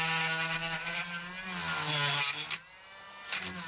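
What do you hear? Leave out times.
Dremel rotary tool with a shaping bit running at high speed, cutting a hole through flexible magnetic sheet. A steady whine whose pitch sags as the bit loads up in the material.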